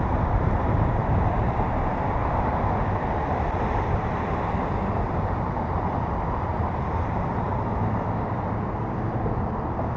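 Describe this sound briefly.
Steady rush of wind and riding noise on a bicycle-mounted camera's microphone, with car traffic on the adjacent road.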